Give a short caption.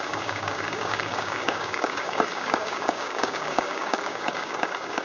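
Crowd applauding, many hands clapping at once.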